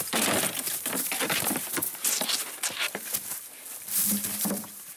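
A close sword-and-shield fight: sharp knocks of blows on wooden round shields, then the crunch and scuffle of feet through dry leaf litter as the two fighters close and grapple. A short grunt about four seconds in.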